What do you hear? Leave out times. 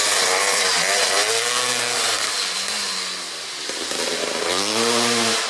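Kawasaki KX500's 500cc single-cylinder two-stroke engine revving hard as the dirt bike is ridden, its pitch rising and falling again and again with the throttle.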